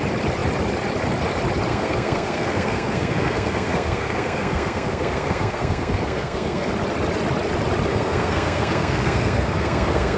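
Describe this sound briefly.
Whitewater rushing over rock slabs in a river, close by: a steady, loud, unbroken rush of water.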